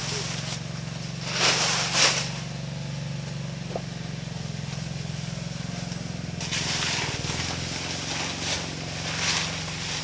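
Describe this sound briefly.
Rustling and scattered knocks of hands working around a hide-smoking rack and plastic sheeting, over a steady low hum.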